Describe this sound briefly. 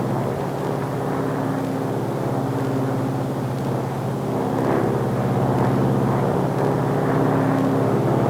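Lockheed Super Constellation's radial piston engines and propellers droning in flight, with a slow throbbing as the propellers beat against each other.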